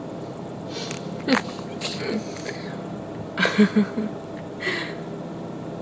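A person's quiet, breathy laughter: a few short snickers and breaths, the loudest a quick run of three chuckles about three and a half seconds in, over a steady low hum.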